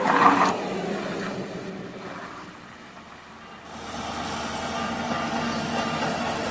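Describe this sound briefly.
Freight train on the railroad bridge.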